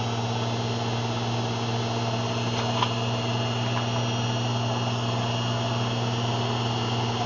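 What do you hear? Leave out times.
Unimat 3 mini lathe switched on.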